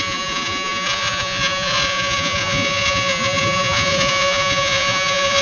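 Small FPV racing quadcopter with four 2306 2400KV brushless motors and 5-inch three-blade props, a steady propeller whine that slowly grows louder as it comes in low to land.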